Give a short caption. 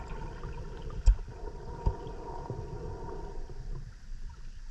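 Underwater noise picked up by a diver's camera housing: irregular low knocks and thumps over a faint steady hum.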